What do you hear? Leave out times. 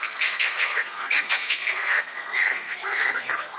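A dense chorus of many frogs croaking at once, rapid pulsed calls overlapping without a break.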